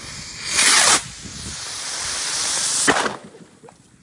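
Small firework rocket strapped to a foam toy plane launching: a loud whoosh about a second in, then a hiss that grows louder as it burns in flight, ending in a sharp pop about three seconds in.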